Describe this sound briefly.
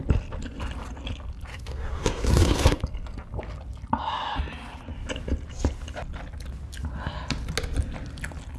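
Close-miked eating of instant ramen.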